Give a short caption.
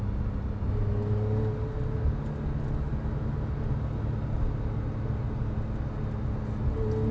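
Porsche 911 997.2 Carrera 4S 3.8-litre flat-six with sport exhaust, heard from inside the cabin at highway speed over steady tyre and road noise.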